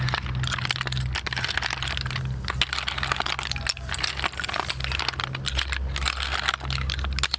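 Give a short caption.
River snail shells clattering and clicking against one another and the metal tray as they are tossed with tomatoes and chilies, a rapid uneven run of small clicks.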